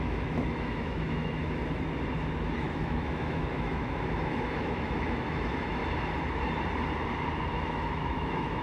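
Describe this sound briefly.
Electric commuter train on the Gyeonggang Line running at a steady speed, heard from on board.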